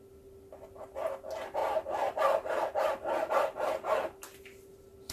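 Plastic squeeze bottle of acrylic paint squirting paint in quick back-and-forth zigzag strokes across a canvas: a run of short scratchy rubbing sounds, about four a second, that stops about four seconds in. A single sharp click follows about a second later.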